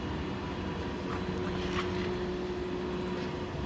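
Cadillac Fleetwood power seat motor running with a steady hum for about three seconds, then stopping, as the memory seating moves the seat; a couple of faint clicks.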